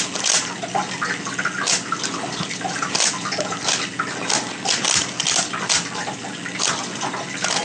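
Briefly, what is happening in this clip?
Plastic 3x3 speed cube being turned by hand, its layers snapping into place as a run of sharp, irregular clicks, some in quick pairs. The owner takes the cube for a MoYu MeiLong.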